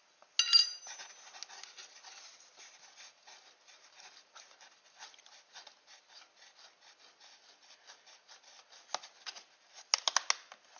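A ratchet wrench clicking as it unscrews the drain plug on a Dnepr motorcycle's rear final-drive housing. It starts with a sharp metallic clink about half a second in, then gives a long run of rapid, faint clicks, with a few louder clicks near the end.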